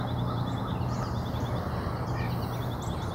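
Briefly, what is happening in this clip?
Outdoor roadside ambience.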